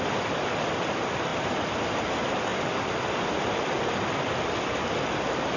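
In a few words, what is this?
river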